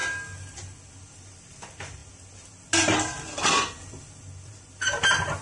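Stainless steel plates and bowl clinking and clattering as they are handled: four short metallic clatters, the first just after the start, two close together around the middle and one near the end.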